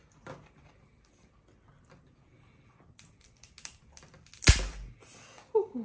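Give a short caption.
Scattered clicks and knocks of objects being handled.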